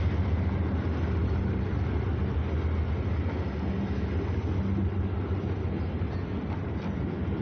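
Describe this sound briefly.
Amtrak passenger train passing a grade crossing.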